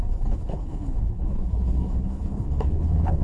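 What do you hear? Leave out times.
Car driving at road speed, heard through a dashcam: a loud, steady low rumble of road and engine noise with wind on the microphone.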